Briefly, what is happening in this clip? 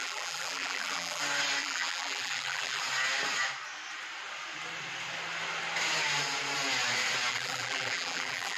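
Stick (arc) welding on a steel grill frame.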